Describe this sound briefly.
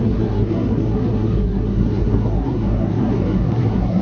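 Sport motorcycle engines idling, a steady low rumble with an even hum that does not change.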